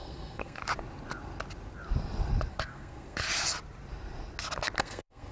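Close handling noise as a frog lure's hooks are worked out of a snakehead's mouth by hand: scattered small clicks, scrapes and knocks, with a short rushing noise a little before three and a half seconds in. The sound cuts out for a moment about five seconds in.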